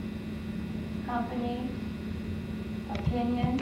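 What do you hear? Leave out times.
Steady electrical hum.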